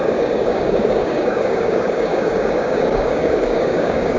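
Waterfall pouring and splashing, a steady rush of water.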